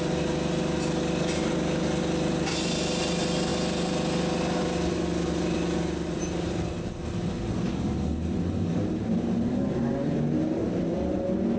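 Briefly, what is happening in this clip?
Lidingöbanan A30B tram standing with a steady electrical hum from its equipment and three spells of hissing air.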